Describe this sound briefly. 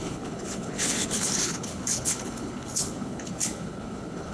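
Crumpled newspaper and twig kindling in a metal drum rustling and crackling as the paper is lit and handled, with a few sharp clicks and snaps.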